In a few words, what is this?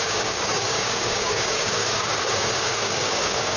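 waterfall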